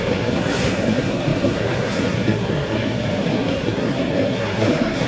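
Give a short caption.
Restaurant wok burner running at full flame with a steady rumbling rush, and diced onions and dark sauce sizzling in the wok as they are stirred.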